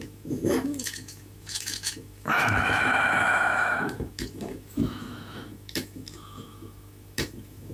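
Small plastic clicks and taps as a plastic upgrade-kit piece is pressed and dry-fitted onto a Transformers action figure's arm. About two seconds in there is a longer, soft hiss lasting under two seconds.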